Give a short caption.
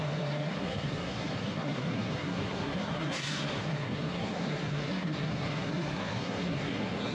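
Steady hum and hiss of a large gym room.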